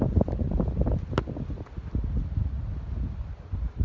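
Wind buffeting the microphone in gusts, with one sharp click about one and a half seconds in.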